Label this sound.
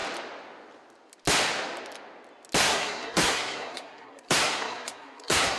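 revolver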